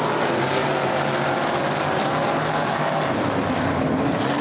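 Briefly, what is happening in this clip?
Traditional (non-winged) sprint car engines racing on a dirt oval.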